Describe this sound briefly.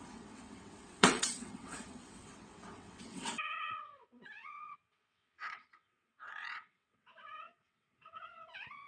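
Short, harsh animal calls in runs of two to four, with a few higher, chirping calls between them. It opens with two knocks over a background hiss and ends in loud clattering with a sharp knock.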